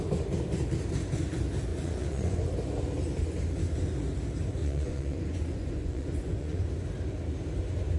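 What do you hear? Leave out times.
Autorack freight cars rolling past: a steady rumble of steel wheels on the rails, with short high-pitched sounds now and then.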